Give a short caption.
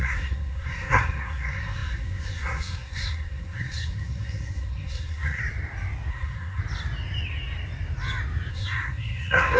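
Several birds calling on and off, short calls and chirps, with a steady low rumble underneath.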